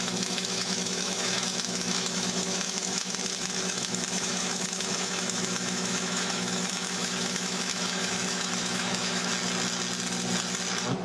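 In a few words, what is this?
arc welder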